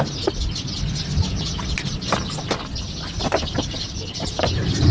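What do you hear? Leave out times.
Light clicks and taps of a circuit board and soldering iron being handled on a workbench, a dozen or so short knocks scattered through.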